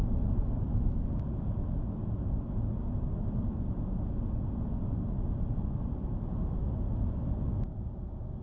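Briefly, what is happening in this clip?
Car road and engine noise heard from inside the cabin: a steady low rumble that changes abruptly several times.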